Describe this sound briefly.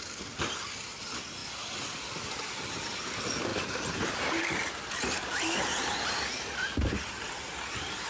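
Radio-controlled off-road cars racing on a dirt track: a steady hiss of motors and tyres on loose dirt, broken by several sharp knocks.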